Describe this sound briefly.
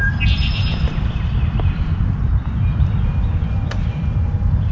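Waders sloshing and splashing through shallow pond water as a person wades in, with scattered small splashes and clicks.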